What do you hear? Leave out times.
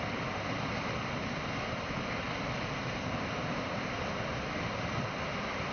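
Steady rushing noise of Tower Falls, the waterfall on Tower Creek, falling water heard as an even roar.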